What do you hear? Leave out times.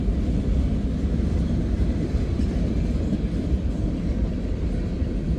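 A Norfolk Southern mixed manifest freight train's cars rolling steadily past: a continuous low noise of steel wheels running on the rails as tank cars, flatcars and boxcars go by.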